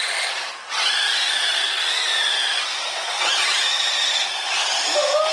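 Electric motors of radio-controlled toy trucks whining, the pitch gliding up and down as they speed up and slow, with two brief drops when the cars stop, right at the start and about half a second in.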